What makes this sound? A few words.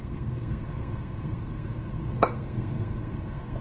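lab glassware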